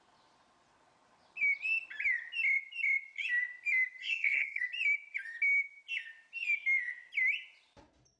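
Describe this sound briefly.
Rufous-bellied thrush (sabiá-laranjeira) singing.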